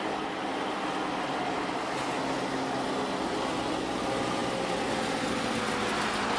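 Tractor with a trailer approaching on a road, its diesel engine running steadily and growing slightly louder as it comes nearer.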